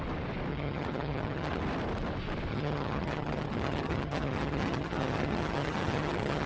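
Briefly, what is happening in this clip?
Steady wind buffeting the phone's microphone, mixed with the rush of road and traffic noise from a car driving along a highway.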